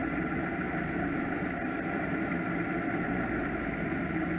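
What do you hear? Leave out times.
Offshore powerboat engines idling with a steady, even drone.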